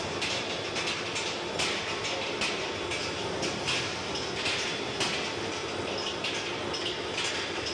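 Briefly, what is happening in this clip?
Steel-ball skew rolling mill running as a red-hot steel bar feeds through its rolls: a steady loud machine noise with frequent, irregular sharp metallic clanks and rattles.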